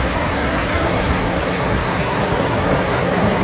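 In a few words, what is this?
jet airliner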